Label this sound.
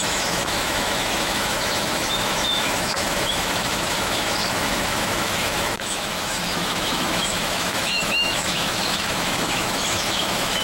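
songbird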